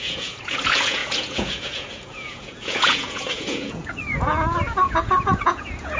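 Water splashes twice as a hand works in a metal basin of milky water. From about four seconds in, a flock of chickens clucks with many short calls.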